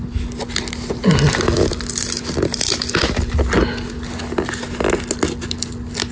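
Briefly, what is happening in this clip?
Hands tearing open and crinkling the packaging of a small mailed package, in irregular rips and rustles with scattered sharp crackles.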